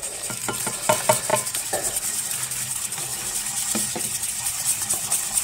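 Wire whisk stirring flour, eggs and milk in a stainless steel bowl: faint scraping with a few light ticks, a cluster about a second in and another about four seconds in.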